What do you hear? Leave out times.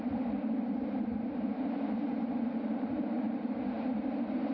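Fukuoka City Subway Nanakuma Line linear-motor metro train running into the station platform. Its loud running noise fades steadily as it slows to a stop.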